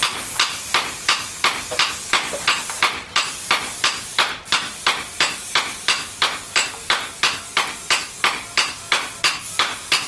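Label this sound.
knocking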